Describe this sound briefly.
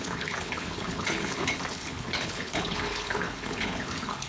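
Hot oil sizzling and crackling steadily as a potato nest deep-fries in a steel kadhai.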